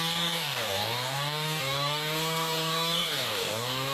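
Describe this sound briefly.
Two-stroke chainsaw, tagged as a Stihl, held at high revs while cutting through timber, its pitch dipping and recovering in a steady rhythm as the chain bites.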